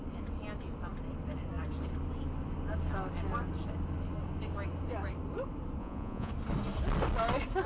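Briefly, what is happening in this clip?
Steady low road and engine rumble inside a moving car.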